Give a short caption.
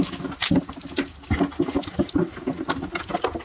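Irregular light scrapes, taps and clicks of a rusty steel oil pan being pried and worked loose by hand from the bottom of a Mopar 361 engine.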